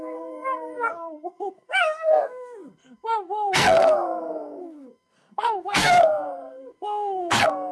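Pug howling for its owner: a run of about five drawn-out howls, each opening with a sharp yelp and then sliding down in pitch.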